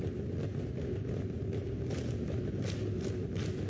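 Massed singing and drumming of a Tongan mauluulu performed by a large girls' school group, heard as a loud, muddy rumble, with sharper strokes from about halfway in.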